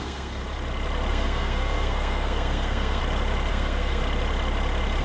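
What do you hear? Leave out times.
Leitner LH500 snow groomer's MAN D2866 inline-six diesel idling steadily, heard close at the engine bay and exhaust.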